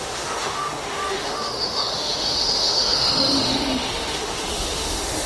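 Outdoor ambience with birds singing: short high chirps and a fast trill in the middle, over steady background noise.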